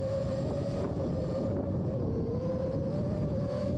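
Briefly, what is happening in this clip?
Emax Babyhawk 2 HD quadcopter's brushless motors and propellers whining in flight, the pitch wavering with throttle.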